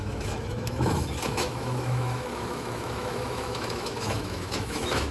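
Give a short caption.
Natural-gas engine of a Peterbilt 520 automated side-loader garbage truck running and revving up and down as its hydraulic arm grabs, lifts and dumps a recycling cart, with repeated metallic clanks and bangs from the arm and the cart at the hopper.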